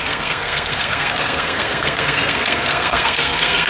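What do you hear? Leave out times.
Small electric motor of an OO gauge model tram whirring steadily as it runs along the track, with many small clicks from the wheels on the rails.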